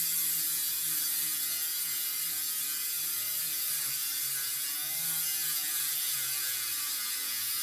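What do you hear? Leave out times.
Handheld rotary tool with a diamond tube drill bit grinding into a glass pane.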